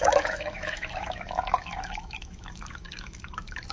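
Water dripping and plinking in many quick drops, dense and loud at first, then thinning out and growing quieter.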